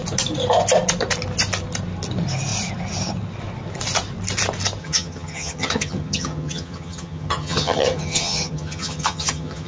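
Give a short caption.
Close-up eating sounds: crab curry and rice eaten by hand, with crab shell cracking between the fingers and wet chewing and crunching of crab and rice. Irregular sharp clicks and crackles come throughout.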